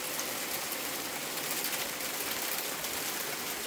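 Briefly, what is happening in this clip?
Hail and rain falling on a wooden deck and patio furniture: a dense, steady patter full of small ticks, with a few sharper knocks.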